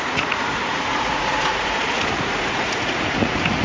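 Steady outdoor background noise with wind on the microphone, and two faint clicks about half a second in.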